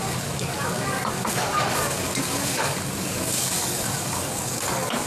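Fried noodles sizzling on a hot iron teppanyaki griddle, a steady hiss, broken by a few sharp clinks of metal spatulas against the griddle and bowl; the loudest clink comes near the end.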